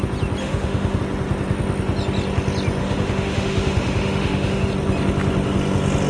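An engine idling steadily nearby, its low hum beating with rapid, even firing pulses.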